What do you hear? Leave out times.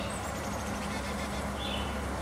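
Carolina chickadee nestlings calling from inside the nest box.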